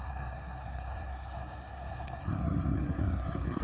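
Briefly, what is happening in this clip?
Deutz-Fahr tractor's diesel engine running steadily under load while pulling a cultivator through dry soil.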